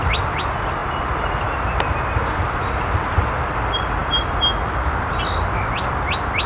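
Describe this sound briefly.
Male northern cardinal singing: four runs of quick, repeated down-slurred whistles.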